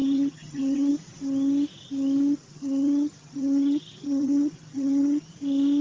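Barred buttonquail giving its low hooting call: a steady run of even, booming 'hoon' notes, about one and a half a second. Faint higher chirps sound behind it.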